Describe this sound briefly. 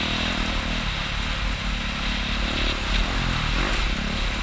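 Motocross bike engine heard from the rider's camera, revving up and down through the gears at speed.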